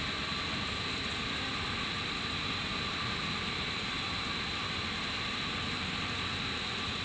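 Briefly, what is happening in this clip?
Steady running noise of a PET sheet extrusion line: a constant mechanical whir with a steady high-pitched whine on top.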